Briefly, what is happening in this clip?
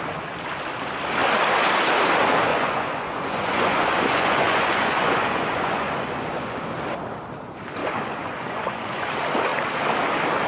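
Ocean surf.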